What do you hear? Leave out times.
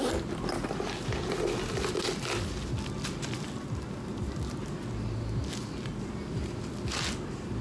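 Handling noise from a leather satchel and the tissue paper wrapped around its handles: a few short rustles and scrapes.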